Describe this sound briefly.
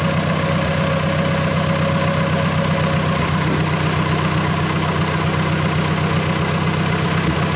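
1962 Ford 801 Powermaster tractor's four-cylinder gasoline engine idling steadily with an even firing beat. It runs with the choke pulled out part way, which its faulty carburetor needs to keep it from spitting, sputtering and dying.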